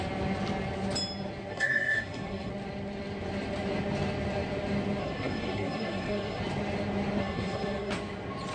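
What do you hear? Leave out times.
Manx Electric Railway tram car running along the line, heard from inside its wooden saloon: a steady rumble of wheels and running gear with a low hum.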